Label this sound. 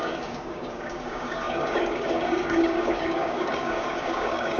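urination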